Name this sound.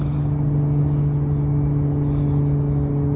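machine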